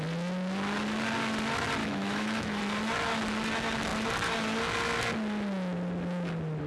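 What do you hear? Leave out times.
Stock car's engine heard from inside the cockpit, running loud and revving up and falling back over and over as the car is driven hard, with a few sharp drops in revs.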